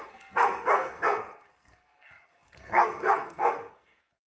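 A dog barking in two quick volleys: four sharp barks in the first second and a half, then, after a short lull, three more about three seconds in.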